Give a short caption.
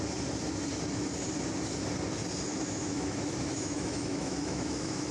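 MTR M-Train electric multiple unit running through a tunnel, heard from inside the carriage: a steady rumble and hum, with high-pitched wheel squeal coming and going.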